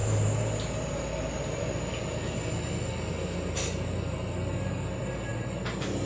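A steady low rumble with a hum, and two sharp clinks of plates and spoons, about four and six seconds in.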